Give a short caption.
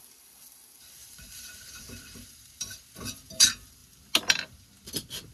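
Egg and maple blossoms frying in a pan with a steady sizzle. It opens with a sharp crack as an egg is broken with a knife.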